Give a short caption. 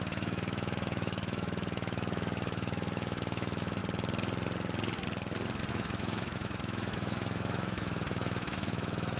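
Ride-on lawnmower engine running steadily.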